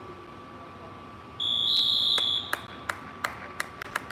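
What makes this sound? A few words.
buzzer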